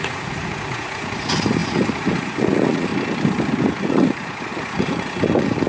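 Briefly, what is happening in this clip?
Dump truck running as its tipped bed rises and a load of soil slides out, an uneven rumble of engine and falling dirt.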